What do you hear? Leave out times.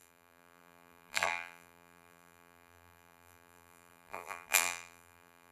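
Metal clinks as the restored steel bayonet is set down on a wooden block and a metal belt buckle is laid on it.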